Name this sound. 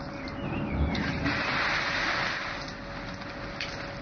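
drinking fountain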